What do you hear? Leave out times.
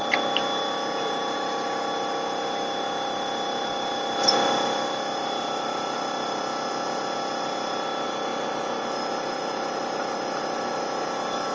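A steady mechanical hum with several even tones runs throughout.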